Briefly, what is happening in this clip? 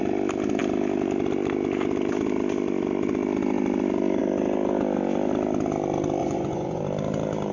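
Falcon mini chainsaw running at full throttle as it cuts through a tree trunk, its engine note dipping briefly several times as the chain bites.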